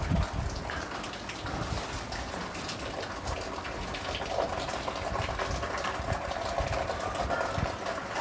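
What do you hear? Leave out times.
A whiteboard being wiped clean with an eraser and written on with a marker: soft rubbing and scuffing.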